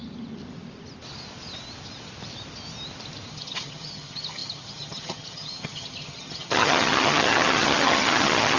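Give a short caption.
Outdoor sounds cut together.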